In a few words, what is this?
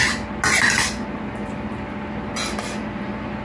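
cutlery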